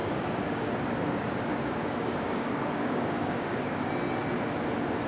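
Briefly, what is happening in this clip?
Steady rumble and hum of a railway station platform, with electric trains running nearby.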